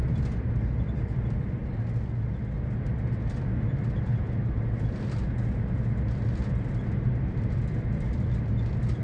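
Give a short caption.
Cabin noise of a Renfe Alvia passenger train running at speed: a steady low rumble with a few faint clicks.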